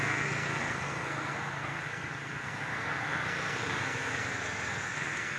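A motor engine's low hum, fading after about a second, over a steady high hiss.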